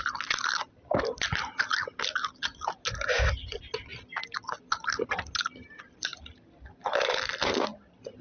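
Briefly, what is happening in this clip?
Close-up eating sounds: crunching and chewing of noodle-topped golgappa (fried puri shells), with wet slurps as strands of spaghetti noodles are sucked into the mouth.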